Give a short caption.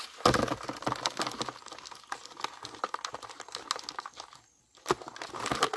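Water being handled: irregular splashes and drips in bursts.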